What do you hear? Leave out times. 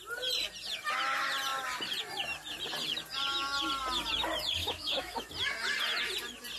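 A brood of young chicks peeping in a dense, continuous chorus.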